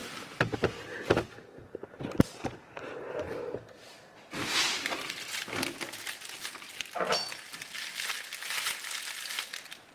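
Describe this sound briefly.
Brown honeycomb kraft packing paper crinkling and rustling as a wrapped item is handled and unwrapped in a cardboard box.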